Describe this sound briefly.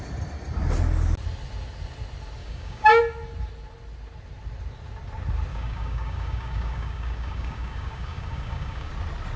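A train gives a short, sharp toot.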